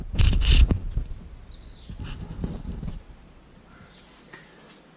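Camera being handled and set in place: rumbling and knocks on the microphone in the first second. About two seconds in, a bird gives a short rapid trill from outside the open garage door.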